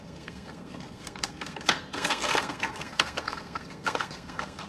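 Small cardboard boxes and an HO-scale model freight car being handled: a run of light clicks and taps, with a denser papery rustle a little after two seconds in.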